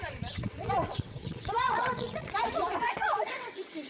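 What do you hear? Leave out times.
A goat bleating.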